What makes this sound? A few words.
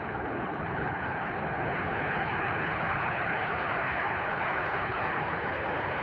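jet airliner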